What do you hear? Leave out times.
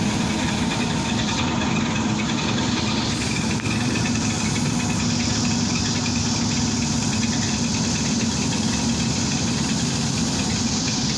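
Steady running noise inside a trolleybus cabin: a loud low hum with several steady higher tones over a hiss.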